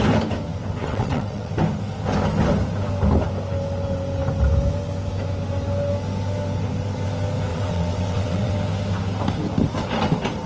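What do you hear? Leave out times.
Sany crawler excavator's diesel engine running steadily while its bucket digs into the hillside soil and rock.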